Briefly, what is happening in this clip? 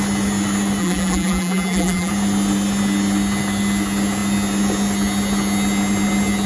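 Indesit 6 kg front-loading washing machine on its 1000 rpm spin with water in the drum, running at a steady speed with an even motor hum.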